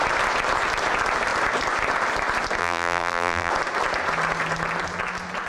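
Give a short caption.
Audience applause.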